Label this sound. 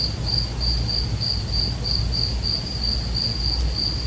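cricket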